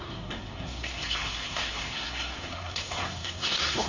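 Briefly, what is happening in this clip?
Seafood boil and its cooking liquid being tipped from a pan into a cooking pot.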